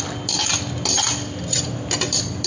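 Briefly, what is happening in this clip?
Metal spoon scraping and clinking against a stainless-steel colander and bowl as boiled sprouts are tipped and spooned out.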